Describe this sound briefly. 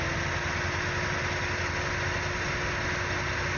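Quad (ATV) engine running steadily.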